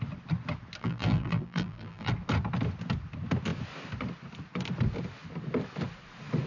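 Irregular plastic knocks and clicks as the radio unit and its fascia surround are pressed and seated into a Ford Mondeo mk4's centre dashboard by hand, the sharpest about a second in and again about five seconds in.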